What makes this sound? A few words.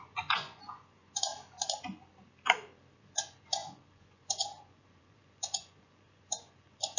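computer mouse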